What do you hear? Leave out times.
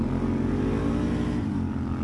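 ATV engine running under way, revving up and falling back again and again.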